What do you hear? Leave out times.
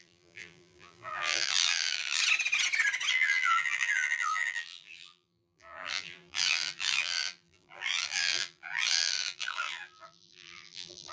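A pair of white-crested laughingthrushes, male and female, calling loudly together in bouts of rapid repeated notes, the bouts broken by several short pauses.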